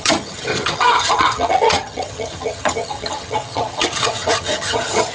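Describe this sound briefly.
Meat cleaver chopping raw catfish on a wooden chopping block: sharp chops at irregular intervals, with short animal calls in the background.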